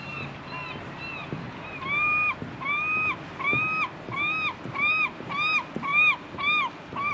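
A gull calling: a run of clear, arched calls, each rising and falling in pitch. They are faint at first, then louder from about one and a half seconds in, and come faster and shorter toward the end.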